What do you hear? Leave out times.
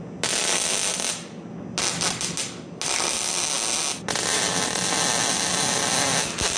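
MIG welder arc crackling as it tacks the seam of a rolled 1/16-inch sheet-steel barrel.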